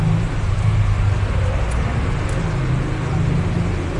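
Steady low rumble of an engine or motor running in the background, with a couple of faint light clicks about two seconds in as piston rings are handled on a piston.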